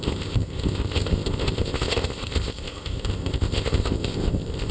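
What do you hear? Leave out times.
Wind buffeting a bike-mounted camera's microphone, over the rattle and chatter of a Cannondale Perp mountain bike running fast down a rough dirt and gravel trail, with frequent sharp clacks as it hits bumps.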